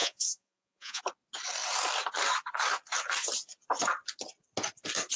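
Cardstock and clear plastic cutting plates being handled on a tabletop: irregular rustling, scraping and light clicks, with a longer stretch of rustling about one and a half seconds in.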